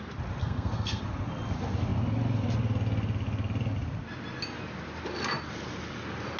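A low motor rumble swells for about four seconds and fades, then two sharp metallic clinks about a second apart as steel tools strike a lathe's four-jaw chuck.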